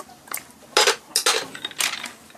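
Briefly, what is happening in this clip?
River snail shells clicking and knocking against a stainless steel bowl and each other as they are handled and stirred by hand.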